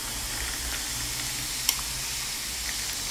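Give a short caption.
Carbonated energy drink poured from a can into a glass in a thin stream, with the foam fizzing steadily.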